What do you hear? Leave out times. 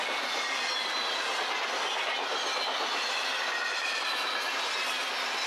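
Double-stack intermodal well cars rolling past at speed: a steady clatter of wheels over the rail, with several high squealing tones from the wheels sliding slowly down in pitch.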